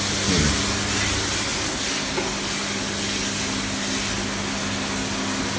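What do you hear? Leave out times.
Steady hiss of food sizzling in a frying pan, with a low steady hum underneath.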